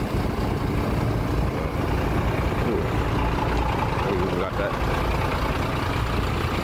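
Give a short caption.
Steady low rumble of a small motorbike engine running at low road speed, mixed with wind buffeting the microphone.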